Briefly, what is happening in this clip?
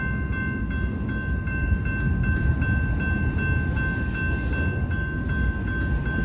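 Double-stack intermodal train's well cars rolling past: a steady low rumble of steel wheels on rail, with a steady high-pitched ringing tone held over it.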